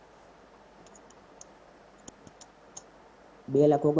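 Several faint, quick clicks of a computer mouse, scattered over a couple of seconds.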